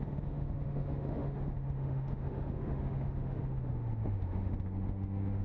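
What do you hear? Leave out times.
Drift car engine revving up and down hard through slides.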